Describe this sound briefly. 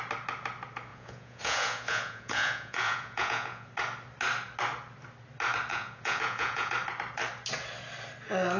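Plastic pens tapped against a hard surface in quick, uneven drumming strokes, each a sharp click with a short ring.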